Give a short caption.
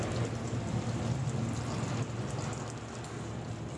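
Wort pumped by a small recirculation pump splashing steadily from the return pipe onto the mash, with a steady low hum underneath. The pump is running hard, a strong flow for the grain bed.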